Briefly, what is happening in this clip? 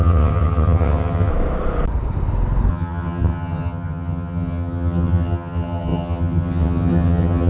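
Honda CB125R's 125cc single-cylinder engine running while riding, its pitch shifting up and down with the throttle, over heavy wind rumble on the microphone.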